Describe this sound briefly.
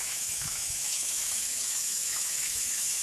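Cattle-shed water sprinklers spraying, a steady hiss of water falling on the cows and the wet concrete floor.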